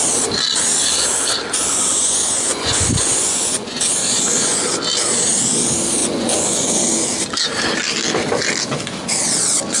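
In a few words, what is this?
aerosol spray can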